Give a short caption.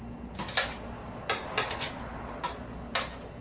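Metal tongs clinking and scraping against a stainless steel frying pan while lifting chicken wings out.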